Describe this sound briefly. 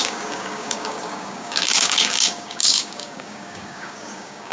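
Marbles clattering through a plastic marble run's tracks and funnels.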